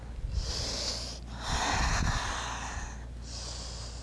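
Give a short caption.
A woman's breathing during a slow stretch.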